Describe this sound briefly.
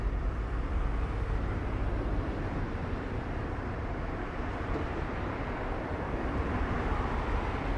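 Electric train running on the track: a steady noise of wheels and running gear.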